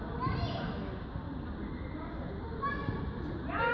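Children's voices calling out during football play on an open pitch, with short calls early on and a loud, high shout starting near the end.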